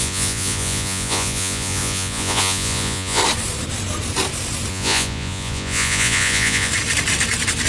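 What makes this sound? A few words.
plastering tools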